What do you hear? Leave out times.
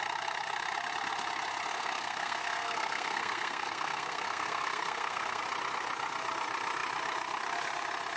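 Ford 6610 tractor's four-cylinder diesel engine running steadily while ploughing a paddy field.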